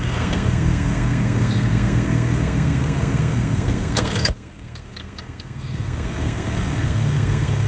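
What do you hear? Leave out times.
Steady low rumble of a running vehicle engine.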